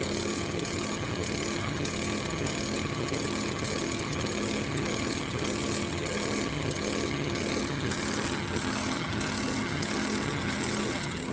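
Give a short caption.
Small engine of rail-weld finishing equipment running steadily under load, with a fast, even pulse, powering the weld trimming and grinding work on a fresh rail weld.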